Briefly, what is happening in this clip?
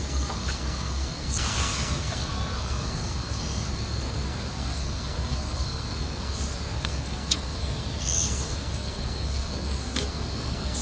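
Woodland ambience: a steady high insect trill over a low rumble.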